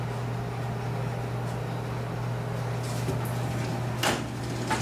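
Steady low ventilation hum of a lab wet-bench hood, with a few sharp clicks and knocks in the second half as the clamped circuit boards are lifted out of the plating tank and handled.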